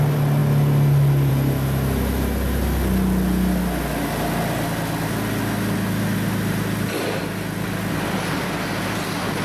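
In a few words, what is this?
car engine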